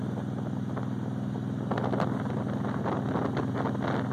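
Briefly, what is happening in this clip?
Motorcycle engine running at a steady cruising speed, with wind rushing over the microphone.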